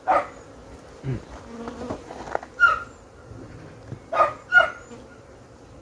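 A dog barks a few short times, over a faint low hum from an opened honeybee hive in winter.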